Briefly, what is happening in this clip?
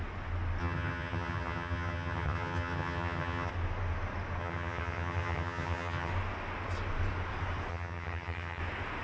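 Street traffic at a city intersection: a steady rumble of car and bus engines and tyres, with a few louder passing vehicles.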